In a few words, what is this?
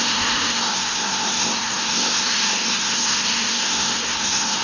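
angle grinder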